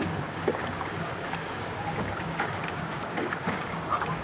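Water rushing and splashing along the hull of a small boat moving on the river, with a low steady hum underneath and a few sharper splashes.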